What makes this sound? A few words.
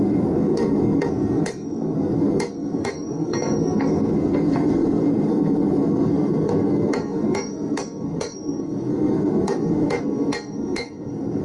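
blacksmith hammer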